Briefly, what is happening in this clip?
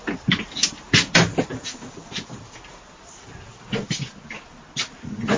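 Scattered sharp clicks and knocks from cupboard doors and fittings being handled inside a motorhome.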